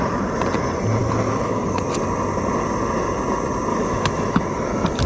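Gas burner of an OEX jet-boil style canister stove running with a steady hiss under its pot of water. A few light clicks and knocks come from the pot's lid and folding handle being handled, the sharpest about four seconds in.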